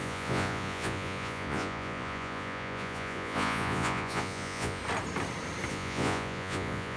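Pneumatic paper-cup placing and cake-batter depositing machine running: a steady mechanical hum with irregular sharp clacks from its air-driven mechanisms, several to the second.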